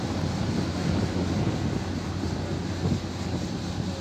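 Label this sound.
vehicle interior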